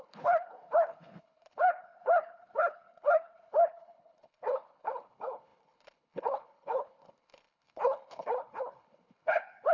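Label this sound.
dog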